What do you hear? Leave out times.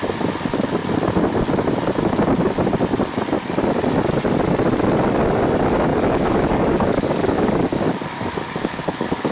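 A 1940 Piper J-3 Cub's 65 hp Continental A65 four-cylinder air-cooled engine and propeller running at takeoff power, heard from inside the open cockpit with wind noise, through the takeoff roll on grass and the climb-out.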